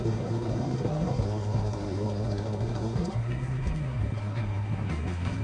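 Water sloshing and dripping, stirred by a Fireman Sam Titan remote-control toy lifeboat moving across the water, over a low steady hum.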